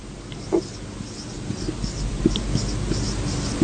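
Marker pen writing on a whiteboard: faint scratching strokes with a few small ticks, starting about one and a half seconds in.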